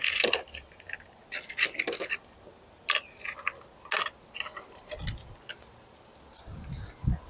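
Scattered light clicks and taps of small parts being handled, with one sharper tap about four seconds in and a few dull low thumps near the end.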